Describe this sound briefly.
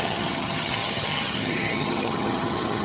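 Chevy Cruze's Ecotec four-cylinder engine idling steadily over the open engine bay, running smoothly, a sign of a healthy engine.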